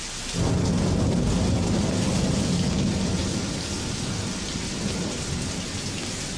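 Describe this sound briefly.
Steady rain on a thunderstorm field recording from a 1956 vinyl record.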